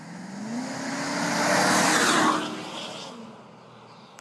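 2004 Ford F-250's 5.4-litre V8 exhaust through a Flowmaster 40 Series muffler, cruising and then revving up as the truck is put under throttle about half a second in. It passes by, loudest about one and a half seconds in, and fades as it goes away.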